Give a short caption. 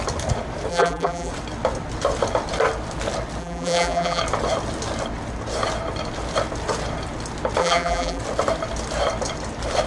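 Kitchen handling noise: scattered light clicks, knocks and squelches while mayonnaise is squeezed from a plastic squeeze bottle onto dried shredded squid.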